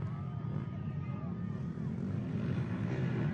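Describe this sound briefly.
Several motocross dirt-bike engines revving and racing together, their pitch rising and falling as the riders accelerate and shift.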